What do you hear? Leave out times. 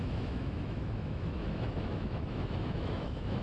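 Wind buffeting the microphone over engine and road noise from a Kymco KRV 180 scooter on the move.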